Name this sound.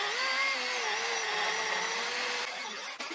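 chainsaw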